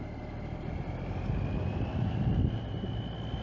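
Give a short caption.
Cummins NTC-350 six-cylinder turbo diesel in a 1982 Kenworth W900 semi truck, running.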